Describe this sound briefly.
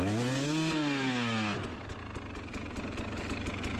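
Enduro dirt bike engine being ridden up a snowy trail.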